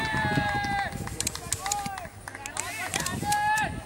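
Several voices shouting during play: long drawn-out calls near the start and again near the end, with shorter cries between and a few sharp clicks.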